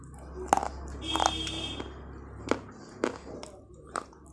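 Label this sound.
chewing clay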